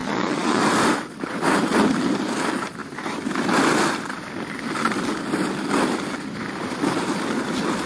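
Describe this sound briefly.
Skis carving and scraping over groomed, packed snow during a run of linked turns.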